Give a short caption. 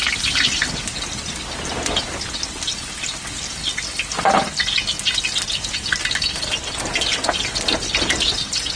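Batter-dipped potato slices frying in hot oil in a wide shallow pan, sizzling and crackling steadily, with scattered clicks of the metal spatula and skimmer turning them.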